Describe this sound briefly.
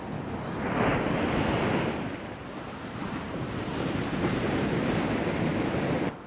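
Ocean surf breaking on a sandy beach, rising and falling in long swells, with wind buffeting the microphone.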